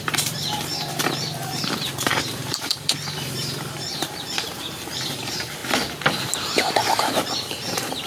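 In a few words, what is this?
birds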